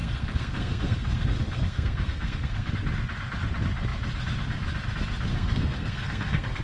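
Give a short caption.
Lister SR1 single-cylinder diesel engine of a 1979 Smalley 5 mini excavator running steadily while the digger works its arm in a trench.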